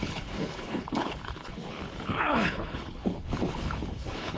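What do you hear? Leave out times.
Plastic sit-on-top kayak being launched off a shingle beach: the hull scrapes and knocks over the pebbles into the water, with water sloshing and wind buffeting the microphone.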